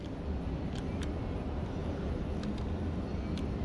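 A steady low machine rumble, with a few faint, light clicks from a 3/8-inch ratchet loosening the nuts on a Fisher XV2 plow pump's solenoid terminals.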